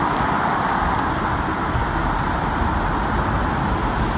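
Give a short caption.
Steady road traffic noise from a busy highway, an even wash of passing cars and trucks with no distinct joint clicks.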